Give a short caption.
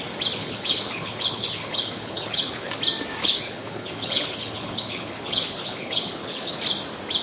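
Insects chirping.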